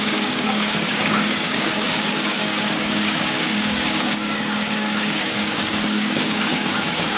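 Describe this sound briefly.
Hailstorm: a dense, steady hiss of hail and rain beating on terracotta tile roofs, with many small sharp ticks of hailstones striking.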